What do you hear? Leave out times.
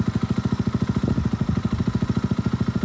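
Mutt 125 motorcycle's single-cylinder engine idling with a fast, even pulse.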